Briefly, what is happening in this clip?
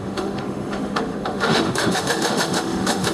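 Hydraulic breaker on a Volvo crawler excavator hammering rock.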